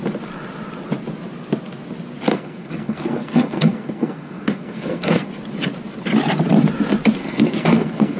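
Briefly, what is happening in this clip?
Cardboard packaging being handled and cut open with a knife.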